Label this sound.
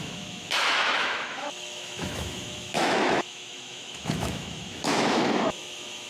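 baseball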